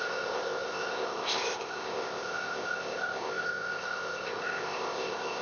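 Airtech vacuum pump of a CNC router's vacuum hold-down table running steadily, a rushing noise with a steady whine, drawing air through the table to hold the material. A brief hiss comes about one and a half seconds in.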